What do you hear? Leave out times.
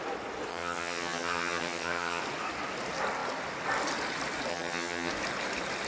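Muddy floodwater rushing past in a steady, even noise.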